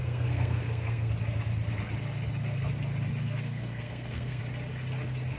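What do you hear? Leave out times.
Steady water bubbling from an aquarium air line and air stone aerating a goldfish pond.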